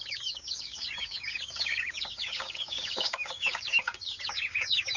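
A flock of ducklings and young chicks peeping constantly as they feed, many short falling high-pitched calls overlapping one another, with scattered sharp clicks.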